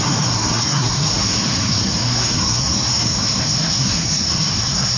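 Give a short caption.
Steady outdoor background of distant road traffic: a low, even rumble under a constant high-pitched drone.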